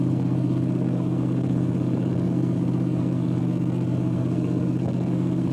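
5.3-litre LS V8 in a swapped Ford Ranger running steadily while cruising, heard from inside the cab as an even engine and exhaust note that holds its pitch.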